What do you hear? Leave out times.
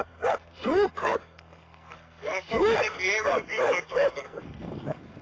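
Police K9 barking and yelping in repeated short runs of loud, arching barks.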